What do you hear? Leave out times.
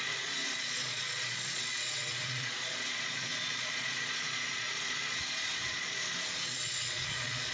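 Angle grinder running steadily as it scours rust off steel greenhouse pipe, a constant motor whine with scraping from the attachment on the metal.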